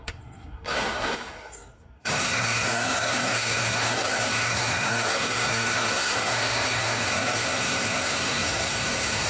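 A Ryobi EZClean cordless pressure washer, drawing water from a bucket, starts abruptly about two seconds in after a click and a brief rustle. Its motor and pump then hum steadily under the hiss of its low-pressure (about 200–300 psi) jet spraying louvered sheet-metal panels.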